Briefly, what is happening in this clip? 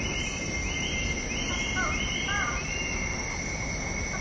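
Tropical forest ambience.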